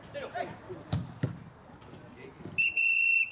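Referee's whistle blown in one long, steady blast about two and a half seconds in, the loudest sound here, signalling a stop in play in a futsal match. Before it, a few sharp thuds of the ball being kicked and players' shouts.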